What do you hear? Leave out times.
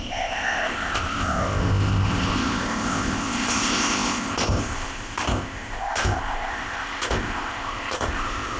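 Heavy meat cleaver chopping through beef rib bone into a wooden chopping block.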